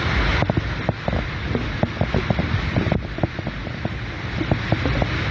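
Hurricane wind and heavy rain heard from a car driving through a flooded street: a steady rushing noise with wind rumbling on the microphone, and many quick irregular taps as raindrops strike close by.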